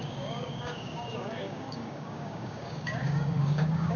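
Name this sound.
voices, vehicle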